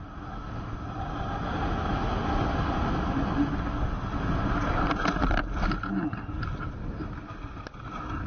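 Motorcycle running with heavy wind noise on a helmet-mounted camera, then a quick cluster of sharp knocks about five seconds in as the bike crashes and goes down on the road.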